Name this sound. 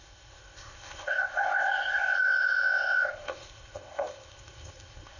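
rooster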